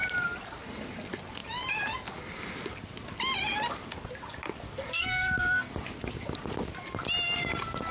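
Calico cat meowing about five times, the last call the longest, with light clicks between the calls.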